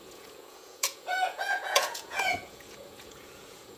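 A rooster crowing once, a pitched call of about a second and a half broken into several parts. Just before it, a metal ladle knocks against the cooking pot.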